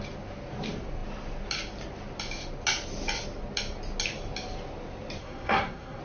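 Chopsticks clicking and scraping on a plate as noodles are picked up and eaten: a series of short, irregular clicks, with one louder sharp click near the end.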